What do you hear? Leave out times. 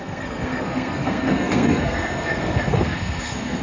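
Freightliner Class 66 diesel-electric locomotive, with its two-stroke V12 engine, passing through the station.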